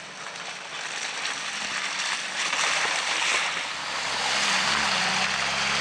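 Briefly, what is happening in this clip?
Jeep Wrangler's engine running under load as it drives through deep mud past the camera, with the tyres churning and splashing through mud and water.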